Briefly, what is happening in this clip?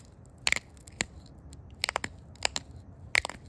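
Rhyolite point being pressure-flaked with a deer-antler flaker: a string of about fifteen sharp, irregularly spaced clicks and crunches as small flakes snap off the stone's edge.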